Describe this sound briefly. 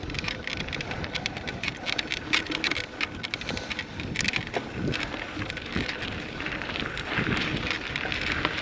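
Mountain bike riding over a dirt and gravel trail: steady tyre noise on the ground, with frequent small clicks and rattles from the bike as it bumps along.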